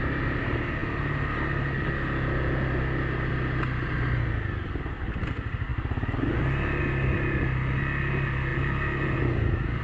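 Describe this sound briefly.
Honda CRF250L Rally's single-cylinder four-stroke engine running under way on a dirt trail.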